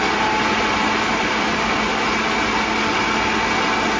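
Two-speed countertop blender running steadily on its low setting, blending a batch of basil pesto.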